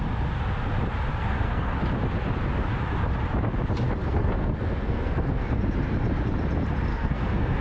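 Steady, loud wind rush buffeting the microphone of a camera carried by a rider on a road bike at racing speed.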